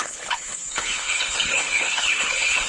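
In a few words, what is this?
frogs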